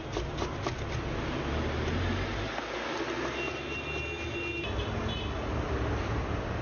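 Steady street traffic noise, with a quick run of sharp knife cuts through a head of cabbage in the first second or so.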